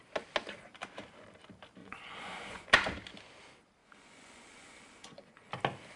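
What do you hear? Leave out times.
Scattered plastic clicks and knocks as a stubborn tail-light bulb socket is twisted and worked in the 4th-gen Pontiac Firebird's tail-light housing.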